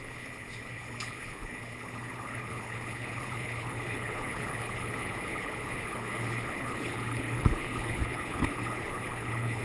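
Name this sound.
blower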